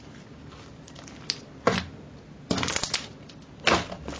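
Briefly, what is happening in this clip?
Glittery slime being squeezed, folded and stretched by hand, giving irregular wet crackles, pops and squelches.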